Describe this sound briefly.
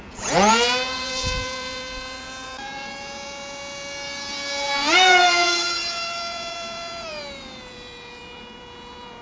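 Small electric foam RC jet model (a 600 mm YF-23) in fast flight, its motor giving a high whine.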